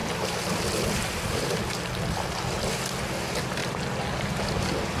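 Wind buffeting the microphone: a steady low rumble with hiss and a few faint clicks.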